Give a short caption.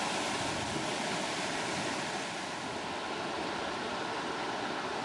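Water rushing and splashing as a rocky stream cascades between boulders.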